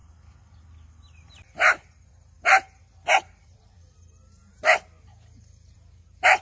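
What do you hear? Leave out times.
A dog barking at a turtle, short sharp barks in clusters of up to seven with pauses between, some two dozen barks in all.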